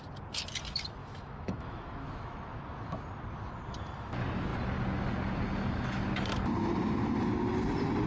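A motor vehicle's engine running close by: a steady hum that comes in about halfway through and grows louder near the end. A few light clicks sound in the first two seconds.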